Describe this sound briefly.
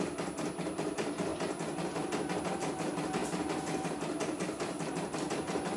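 CNY computerized embroidery machine stitching on a test run, its needle punching in a rapid, even ticking rhythm.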